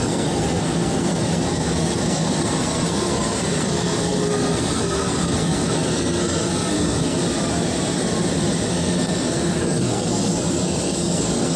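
MRT-3 light-rail train running slowly into the station and braking to a stop, heard from inside the car as a steady rumble of wheels and running gear. A faint whine rises a little partway through and then falls slowly, and a sharp click comes shortly before the end.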